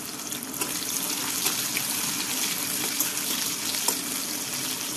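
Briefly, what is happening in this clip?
Sliced onions sizzling steadily in hot oil in an iron kadhai, with a metal spatula clicking and scraping against the pan now and then as they are stirred.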